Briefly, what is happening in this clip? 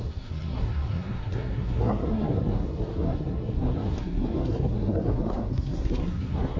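Wind buffeting the microphone of a GoPro held at the water's surface, a steady loud rumble, with small waves lapping and splashing against the camera now and then.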